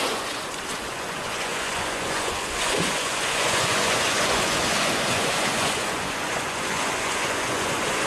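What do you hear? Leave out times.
Sea waves washing on a shore, a steady surf hiss.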